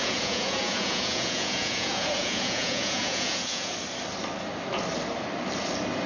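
Large open forge fire heating a steel plate for flanging, a steady rushing hiss of flame that thins about four and a half seconds in.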